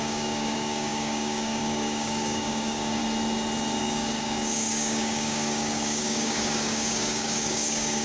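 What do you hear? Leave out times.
Steady hum of vacuum-coating plant machinery running: a constant drone holding several steady tones, with short spells of hiss now and then.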